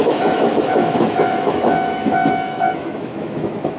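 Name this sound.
train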